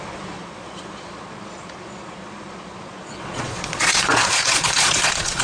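Clear plastic bag crinkling and rustling as hands pick it up and handle it, starting about three and a half seconds in.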